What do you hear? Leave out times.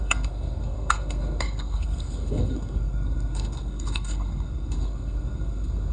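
Scattered small clicks and taps from a plastic adhesive tape runner and tweezers being handled over a paper planner.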